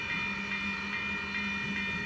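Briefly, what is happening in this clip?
Union Pacific diesel locomotive passing.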